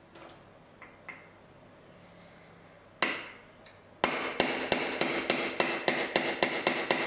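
Small hammer striking a steel pin punch to drive the old shaft out of a brushless RC motor: one single tap, then about a second later a steady run of light, ringing taps, about four a second.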